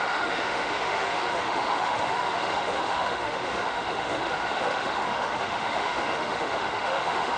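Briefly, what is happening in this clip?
Seibu Railway 3000 series electric train running along the track, heard from the front cab: a steady rumble of wheels on rails with a few faint high steady tones over it.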